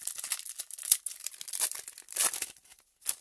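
Foil wrapper of an Upper Deck hockey card pack being torn open and crinkled by hand, with one sharp crack about a second in. The crinkling dies away near the end.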